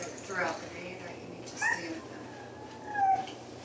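A toddler's short high-pitched squeals and babbling; the loudest is a drawn-out squeal falling in pitch about three seconds in.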